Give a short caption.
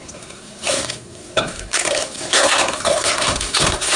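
Hands rummaging and stirring in a glass bowl of a dry white ingredient.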